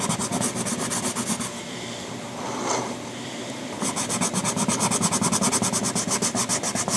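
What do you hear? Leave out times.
Pencil sketching on paper: runs of quick, scratchy shading strokes, broken by several short pauses.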